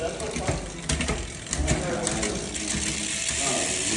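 Mountain bike rear drivetrain turning in a stand, with the 12-speed Ictus Evolve cassette, chain and rear derailleur making rapid ratcheting clicks, settling into a steadier whir about halfway through.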